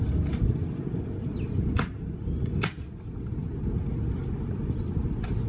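Two sharp knocks about a second apart, with a few fainter clicks, over a steady low rumble and a thin, steady high tone.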